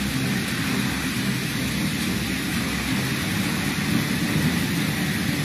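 Floodwater rushing across a street as a steady, unbroken noise.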